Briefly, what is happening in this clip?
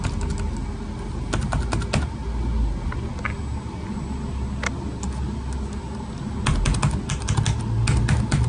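Keys of an EPSON Direct Endeavor NY40S laptop keyboard being pressed one at a time and in quick runs, each a short sharp click, with a couple of sparser pauses.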